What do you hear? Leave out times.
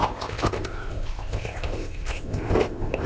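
Crushed ice crunched between the teeth close to the microphone: a dense, steady run of crisp crunches. A metal spoon scrapes and clinks through the ice in a glass bowl as more is scooped up.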